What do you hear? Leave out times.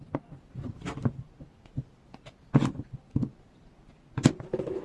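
Wooden stick pressing spiced cucumber pickle down into a glass jar: irregular soft clicks and knocks as the pieces are packed tight to squeeze out air gaps.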